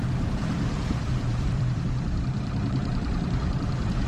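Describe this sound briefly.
Mercury Optimax 200 HP outboard, a V6 two-stroke, running steadily at cruising speed as the bass boat planes across the lake, with a continuous rush of wind and water.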